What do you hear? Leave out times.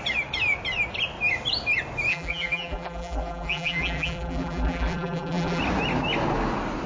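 Northern mockingbird singing: quick groups of short, high notes, each phrase repeated several times before it switches to another, with brief pauses between.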